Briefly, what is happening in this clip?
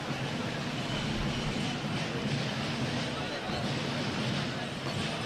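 Steady murmur of a large crowd of spectators.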